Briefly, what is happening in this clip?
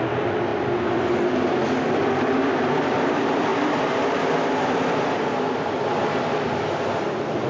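A pack of IMCA Sport Modified dirt-track race cars' V8 engines running hard at racing speed. The noise is loud and continuous, with several engine notes overlapping.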